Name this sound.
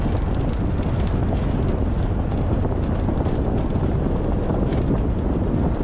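vehicle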